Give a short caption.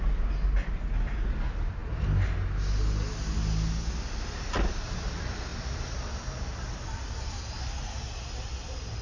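Chevrolet Corsa engine idling with a steady low rumble.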